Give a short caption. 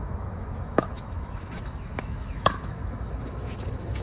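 Pickleball rally: paddles striking the hollow plastic ball, with the ball bouncing on the hard court.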